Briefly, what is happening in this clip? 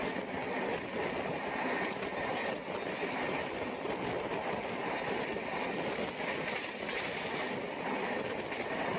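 Express passenger train running at speed: a steady, loud rush of wheel and track noise with the clatter of wheels over rail joints.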